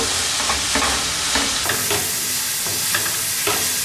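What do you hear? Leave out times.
Wooden spatula stirring finely chopped raw papaya in a hot non-stick pan over a steady sizzle, with frequent light scrapes and taps of the spatula against the pan.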